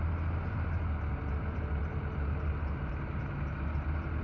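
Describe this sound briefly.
Pickup truck engine running steadily as it pushes another pickup bumper to bumper; a steady low rumble.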